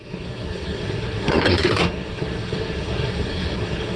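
Wooden kitchen corner-cabinet door being opened: a quick run of five or six clacks about one and a half seconds in, the last the loudest, over a steady low hum.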